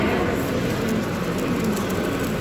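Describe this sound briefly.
Steady hubbub of a crowd.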